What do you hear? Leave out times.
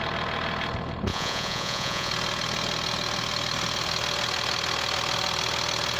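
Diesel engine of a Blue Bird All American bus idling steadily, driving its air-conditioning compressor.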